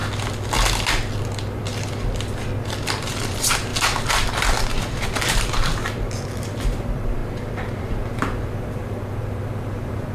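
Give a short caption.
Foil wrapper of a trading-card pack being torn open and crinkled by hand.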